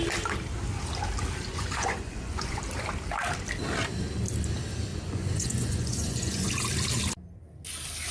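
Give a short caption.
Dry basmati rice pouring from a metal bowl into a pot with a steady hiss. After a cut, a hand swishes and rubs the rice in water in an aluminium pot to wash it, with scattered small splashes.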